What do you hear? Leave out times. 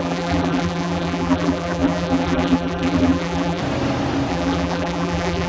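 Manroland Roland 708 eight-colour sheetfed offset press running: a loud, steady mechanical whir with a constant hum that does not change.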